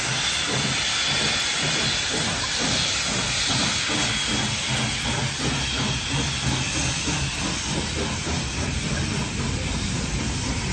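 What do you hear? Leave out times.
Steam hissing loudly and steadily from the cylinder drain cocks of NSW AD60-class Beyer-Garratt steam locomotive 6029 as it passes, slowly fading as it draws away.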